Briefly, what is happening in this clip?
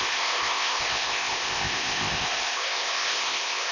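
Steam locomotive at the station, the Somerset & Dorset Joint Railway 7F 2-8-0 No. 53809: quieter railway noise with a couple of sharp knocks.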